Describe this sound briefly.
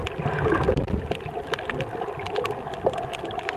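Underwater bubbling and gurgling, rising and falling in irregular swells, heard muffled through the water.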